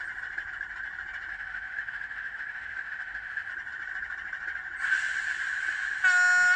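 Class 74 electro-diesel locomotive sounds played by an N gauge model's DCC sound decoder through a tiny sugar-cube speaker. A steady running hum gets brighter about four and a half seconds in, and a single short horn blast follows about a second later.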